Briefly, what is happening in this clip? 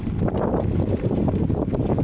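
Wind noise on the microphone over the crunch and rattle of bicycle tyres rolling on a gravel road, a steady rough rumble with many small irregular clicks.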